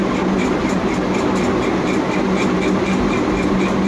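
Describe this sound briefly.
Hot oil sizzling faintly with light, steady crackling around kova kajjikayalu deep-frying in a steel kadai, over a steady low hum.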